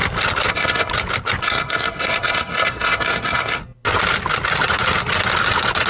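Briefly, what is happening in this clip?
An alarm sounding in short repeated beeps.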